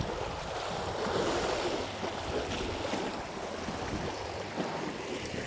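Wind buffeting the microphone over the wash of the sea, a dense, even rumble with a low steady hum underneath.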